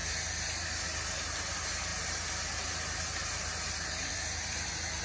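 Farm tractor's diesel engine idling steadily, with a constant hiss over it.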